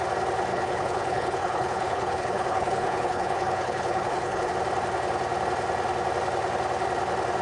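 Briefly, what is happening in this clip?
Steady, unchanging mechanical whirr and clatter of a film projector running, with a steady hum over it.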